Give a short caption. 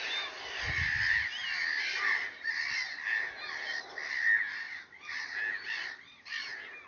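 A busy chorus of many small birds chirping and singing continuously.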